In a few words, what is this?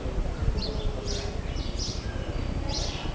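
bird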